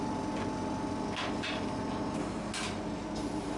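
Handling noises as an anaesthetised dog's legs are tied down on the operating table: three short, sharp scrapes or clicks between about a second and a half and two and a half seconds in, over a steady hum.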